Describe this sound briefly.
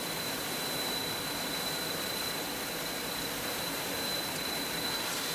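Coil car mat production machinery running: a steady mechanical din with a constant high-pitched whine.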